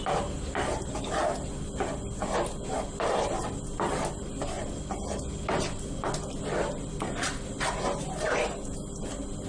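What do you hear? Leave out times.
Wooden spatula stirring and scraping a thick semolina, sugar and ghee mixture (rava kesari) around a frying pan.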